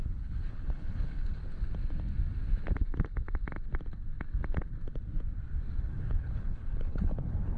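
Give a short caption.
Wind buffeting a handlebar-mounted camera's microphone as a mountain bike rolls quickly down a dirt road, with clusters of sharp rattles from the bike jolting over bumps.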